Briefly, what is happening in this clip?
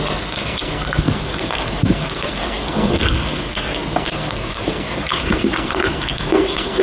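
Close-up eating sounds of two people eating rice and chicken leg pieces with their hands: chewing and biting, with many short, sharp mouth clicks and smacks.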